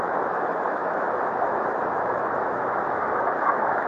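Shallow river water flowing steadily over stones, a constant rushing hiss, with one faint click near the end.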